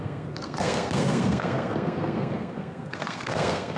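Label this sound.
fireworks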